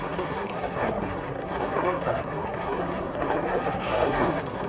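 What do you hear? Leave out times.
Ikarus bus's diesel engine running as it drives slowly along a gravel road and approaches, a steady low drone under a rushing noise.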